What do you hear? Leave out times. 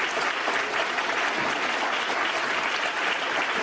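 Audience applauding steadily and at length, a dense, even clapping.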